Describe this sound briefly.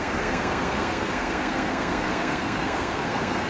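Road traffic: cars and vans idling and moving past, a steady drone of engines and tyres.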